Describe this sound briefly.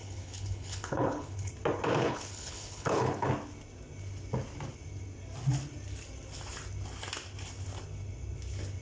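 Plastic packets crinkling as they are opened and dried smoked fish is shaken out into a plastic tub.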